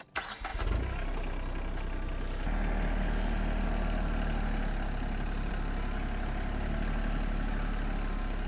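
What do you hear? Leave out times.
Diesel engine of a TYM compact tractor running steadily under loader work as it carries and sets a log with its grapple.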